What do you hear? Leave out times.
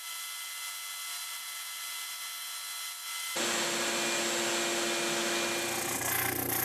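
Woodworking machines in turn.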